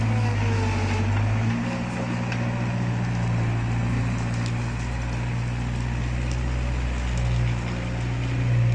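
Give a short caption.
Skid steer loader's diesel engine running under load as the machine works a pile of rock and soil.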